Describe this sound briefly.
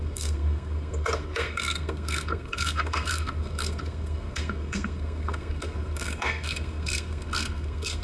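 Irregular small metallic clicks and taps of hand tools and parts being handled on the engine's upper intake manifold, with a few sharper knocks, over a steady low hum.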